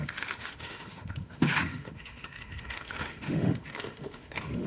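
A ram eating feed from a plastic tub: crunching and rustling with scattered sharp clicks, the loudest burst about one and a half seconds in.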